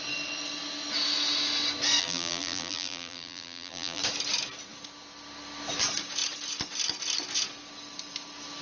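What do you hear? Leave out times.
WAFIOS BM6 CNC wire bending machine running automatic bending cycles.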